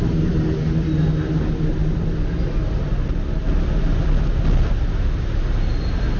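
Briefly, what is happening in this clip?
City street traffic, a steady low rumble of passing vehicles.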